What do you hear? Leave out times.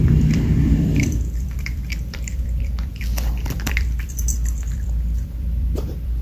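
A cat crunching dry kibble, with irregular sharp crunches and clicks of the pellets.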